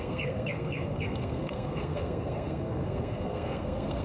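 A bird calling a quick series of short down-slurred notes, about four a second, that stops a little over a second in, over steady outdoor background noise. A single sharp click comes near the middle.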